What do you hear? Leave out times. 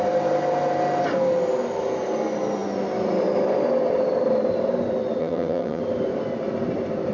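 Bäuerle spindle moulder running with a steady whine.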